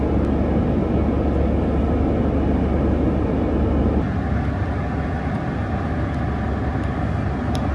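Steady low hum inside a parked car's cabin, dropping slightly about three and a half seconds in.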